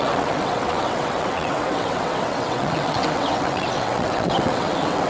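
Steady outdoor background hiss with scattered faint high chirps, and two or three short knocks close together about four seconds in.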